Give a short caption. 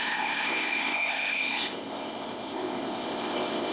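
Full Boar bandsaw running steadily while its blade cuts through raw, unprocessed bone.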